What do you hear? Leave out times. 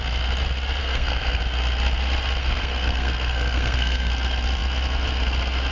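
1956 International B-250 tractor's four-cylinder diesel engine running steadily under load while pulling a two-furrow reversible plough through the ground.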